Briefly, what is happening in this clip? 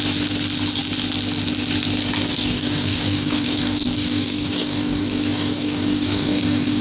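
Chicken pieces deep-frying in hot oil in an iron kadai: a steady sizzle with many small crackles and pops, slowly growing quieter, as the fried pieces are lifted out with a metal slotted spoon.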